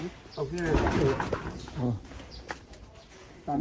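A man's voice in short, indistinct spoken phrases.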